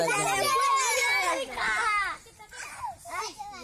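A group of children shouting and chattering over one another. A long held call ends under a second in, the voices are loudest for the first two seconds, then thin out into scattered calls.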